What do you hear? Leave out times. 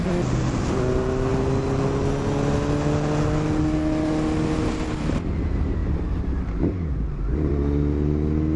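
Kawasaki Z900's inline-four engine pulling hard through the gears: the pitch climbs steadily.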